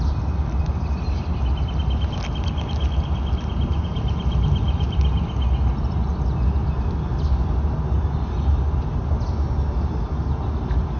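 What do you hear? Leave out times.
Steady low rumble with a faint bird trill over it.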